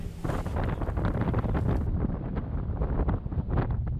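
Wind buffeting the microphone: an uneven low rush broken by small crackling gusts.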